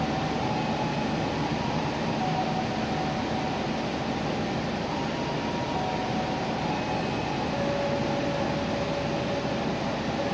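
Passenger train coaches rolling slowly past on the next track, a steady even rumble with faint on-and-off thin tones.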